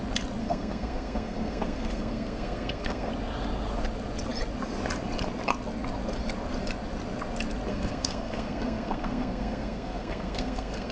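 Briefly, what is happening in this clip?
Close-miked chewing and biting of snail meat, with many small wet mouth clicks and smacks scattered throughout.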